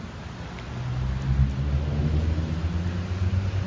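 A road vehicle's engine running close by: a low, steady rumble that grows louder about one and a half seconds in.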